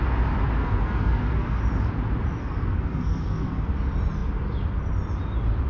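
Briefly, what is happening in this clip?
Steady low outdoor rumble with no train passing.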